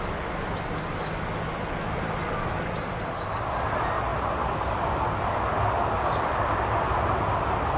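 Steel haul cable of a funicular running over the track's guide pulleys, a steady whirring hiss that grows louder about three and a half seconds in as the line gets moving. A few short bird chirps sound over it.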